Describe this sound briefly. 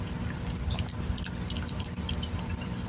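Cat eating wet whitefish and tuna off a glass saucer.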